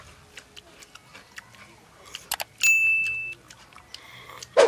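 Grilled field snails being sucked noisily out of their shells: a high, steady squeal for under a second about three seconds in, then a short loud slurp near the end, with light clicks of shells and toothpicks.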